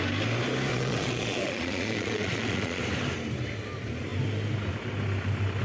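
Vehicle engine running, heard from inside the cabin, its note rising a little about a second in and then settling. A steady hiss under it thins out about three seconds in.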